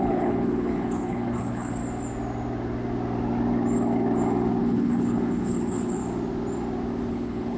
Howwell Wood, Hemsworth, UK - Helicopter flies over wood
In the wood one evening before sunset for Foley purposes, gathering some bird sounds which were drowned out by a passing helicopter.
Recorded with Zoom H1